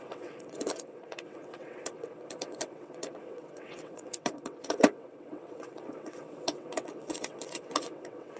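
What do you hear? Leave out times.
Scattered metallic clicks and clinks of steel action parts of a Miroku Winchester 1886 lever-action rifle being handled and taken apart, as the lower tang with its hammer and trigger parts is worked out of the receiver.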